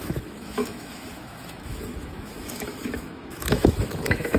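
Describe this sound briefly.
Cardboard box and plastic wrapping being handled and opened.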